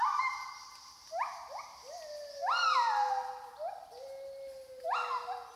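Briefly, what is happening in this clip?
Two gibbons singing.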